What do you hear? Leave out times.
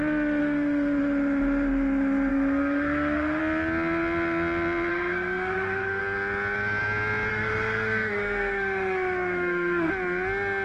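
A Honda sportbike's engine at high revs, recorded onboard as it laps a racetrack.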